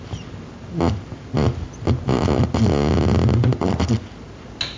again intrigued how different meals sound while cooking. oatmeal. mush keeps puffing with sharp bursts as the air sacks are released.